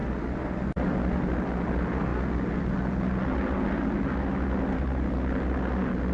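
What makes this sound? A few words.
aircraft engine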